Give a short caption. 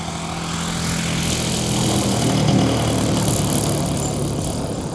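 Gasoline engine and propeller of a large radio-controlled aerobatic airplane running steadily as it comes in to land.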